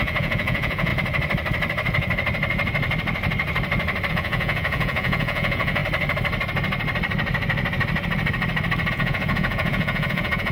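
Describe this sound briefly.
Oil-fired 9-inch-gauge live steam locomotive working up grade at the head of a full passenger train, its exhaust barking in a rapid, steady beat.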